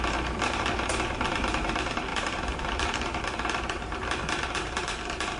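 A small container rattling in a saucepan of boiling water: a fast, steady clatter of small knocks that drops out briefly near the end.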